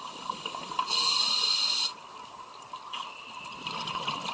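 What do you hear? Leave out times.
Scuba diver breathing through a Scubapro regulator underwater: a soft hiss on each inhalation.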